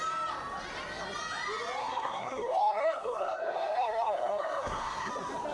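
A crowd cheering and shouting, many voices overlapping in high, rising-and-falling calls that swell to their loudest in the middle.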